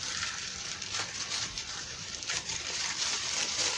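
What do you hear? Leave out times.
Tissue paper rustling and crinkling as it is unwrapped by hand, with a couple of sharper crackles.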